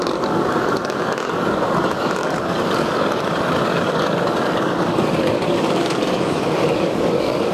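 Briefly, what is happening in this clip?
Many Vespa and Lambretta scooter engines running together in a dense, steady buzz as a large pack of scooters rides slowly past.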